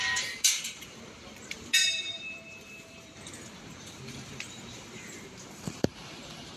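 Temple bell struck twice, the second strike about one and a half seconds in, louder, with tones that ring on for over a second; a few sharp clicks besides.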